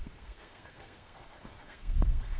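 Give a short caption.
Breaths blowing onto a close microphone.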